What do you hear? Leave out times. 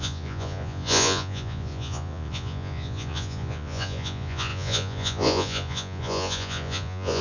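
Cutlery and dishes clinking and scraping at the table during a meal: many short, scattered clicks, over a low steady hum.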